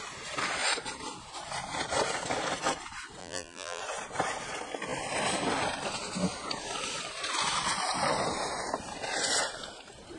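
A dog panting and sniffing.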